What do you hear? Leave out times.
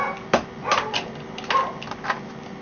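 A pet dog whining in short, high, repeated calls that come in loose clusters. Light clicks and taps of small plastic parts being handled sound between them.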